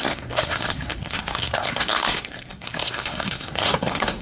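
Plastic wrapper of a baseball card pack crinkling as it is handled and opened, in two spells of crackling with a short pause about halfway.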